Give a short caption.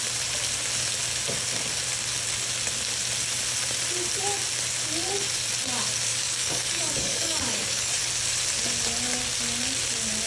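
Bacon pieces frying in a hammered wok: a steady, even sizzle of hot fat.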